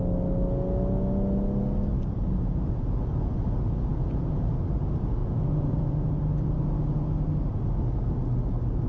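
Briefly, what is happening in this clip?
BMW M140i's turbocharged straight-six with an M Performance exhaust, heard from inside the cabin while driving.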